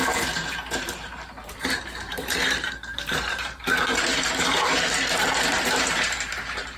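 Ice cubes clinking and rattling against a glass as a drink is stirred with a straw: rapid, irregular clicking that comes and goes.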